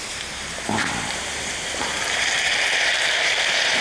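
Potatoes frying in hot clarified butter in a pan, sizzling steadily. A knock comes about a second in, then the sizzle grows louder from about two seconds in as the meat is added to the pan.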